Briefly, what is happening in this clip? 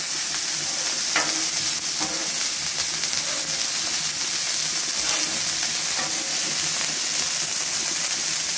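Beef smash burger patties frying on a hot flat-top griddle: a steady sizzle with a few faint crackles of spitting fat.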